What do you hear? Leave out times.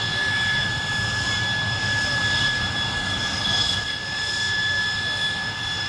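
Jet aircraft engine noise: a passing jet's roar that wavers and shifts in pitch.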